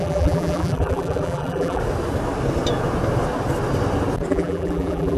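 Bulldozer's heavy diesel engine running steadily with a low hum; the sound shifts about four seconds in.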